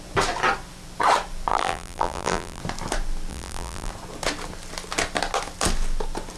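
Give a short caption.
Packaging of a box of baseball cards being opened by hand: plastic wrapper crinkling and tearing, with cardboard rustles and light taps coming in irregular bursts.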